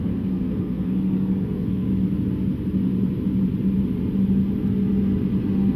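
Light propeller aircraft in cruise flight: a steady, loud engine and propeller drone with a constant low hum.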